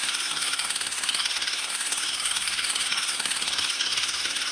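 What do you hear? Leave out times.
Steady hiss of noise, strongest in the high range, with no pitch or beat.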